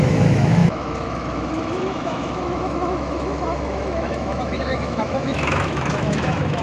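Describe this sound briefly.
Street sound picked up on the camera microphone: a steady noise of road traffic and engines with indistinct voices in the background.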